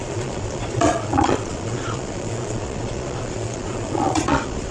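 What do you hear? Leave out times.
Spoon and ceramic plate being handled.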